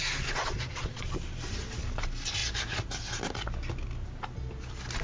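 Paper sticker sheets rustling and swishing as the pages of a sticker book are turned and handled, with scattered light ticks. A sharper tap near the end is the loudest sound.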